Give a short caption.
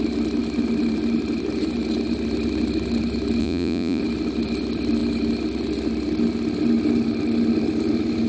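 Homemade Bedini circuit with a modified brushed fan motor running steadily, giving a continuous, even whirring hum.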